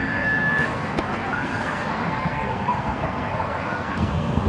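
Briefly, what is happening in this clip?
Two-tone emergency-vehicle siren alternating high and low over a steady rush of city noise.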